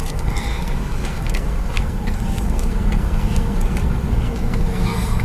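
A person biting into a crispy fried-chicken sandwich and chewing it, with many small crunches from the breaded chicken scattered throughout.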